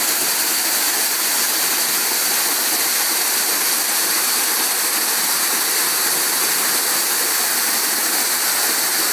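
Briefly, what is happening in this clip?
Waterfall plunging into a rock pool.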